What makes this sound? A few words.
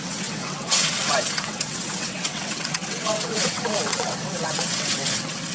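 monkey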